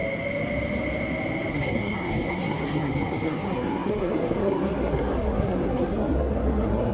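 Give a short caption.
MTR SP1900 electric train pulling out of an underground station.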